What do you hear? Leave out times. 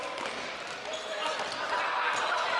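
Futsal being played in an echoing sports hall: the ball being kicked and bouncing on the wooden floor, with players' shouted calls at several points.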